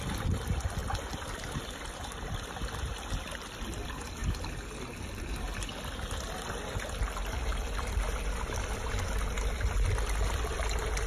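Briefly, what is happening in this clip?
Water from a small garden stream running down over rocks and spilling into a pond, a steady trickling and splashing.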